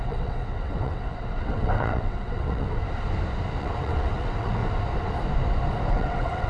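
JR East E235-1000 series electric train running, heard from inside a Green car: a steady low rumble of wheels on rail with faint steady tones above it, and a brief swell of higher-pitched noise about one and a half seconds in.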